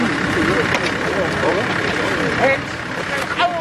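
A bucket truck's engine running steadily, with several men's voices talking and calling over it.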